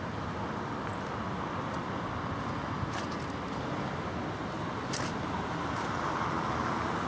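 Steady road-traffic noise that swells in the second half as a vehicle passes, with a few faint clicks.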